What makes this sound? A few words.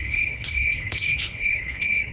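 insect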